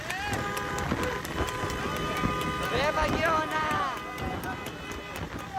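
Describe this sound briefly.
Motorcycle engines running all around, with men shouting over them.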